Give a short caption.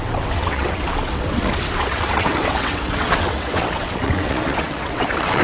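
Wind buffeting the microphone as a steady low rumble.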